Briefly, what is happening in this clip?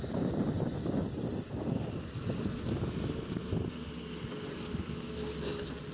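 Diesel engine of a Tata Hitachi 210 hydraulic excavator running close by, a steady low rumble, with wind buffeting the microphone.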